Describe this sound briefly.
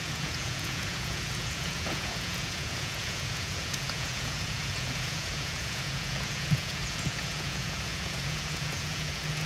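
Steady rain falling, an even hiss throughout with scattered sharp drop ticks.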